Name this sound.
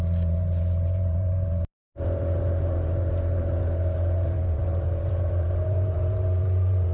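boat engine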